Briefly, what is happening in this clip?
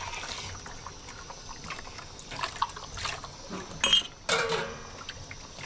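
Water splashing and running, with irregular knocks and clinks throughout.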